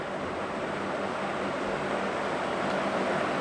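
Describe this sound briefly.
Steady rushing noise with a faint low hum, slowly growing a little louder; no distinct knocks or scrapes stand out.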